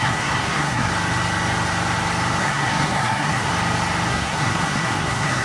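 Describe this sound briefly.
High-pressure air compressor running steadily under load as it fills the cascade cylinders, which are at about 4,100 PSI and building toward its 4,500 PSI cut-off.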